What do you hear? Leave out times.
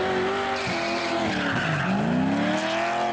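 Drift car sliding through repeated drifts: the engine revs up and down in long sweeps while the tyres spin and squeal against the tarmac.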